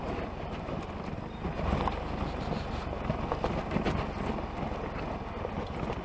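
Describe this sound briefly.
Bajaj Pulsar NS200's single-cylinder engine running steadily in first gear on a rough, rocky climb, with its radiator fan running constantly, and wind on the microphone.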